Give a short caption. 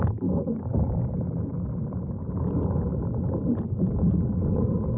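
Continuous low, muffled rumble of water heard underwater as a manual pool vacuum head with its suction hose is worked across the pool floor.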